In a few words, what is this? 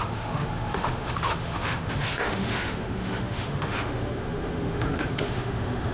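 worktable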